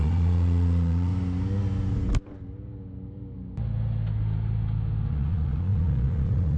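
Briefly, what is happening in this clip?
Can-Am side-by-side's turbocharged three-cylinder engine running at low revs as it crawls up a rocky trail, its pitch rising and falling with the throttle.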